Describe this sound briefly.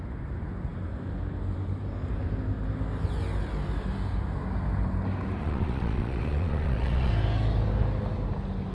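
Road traffic.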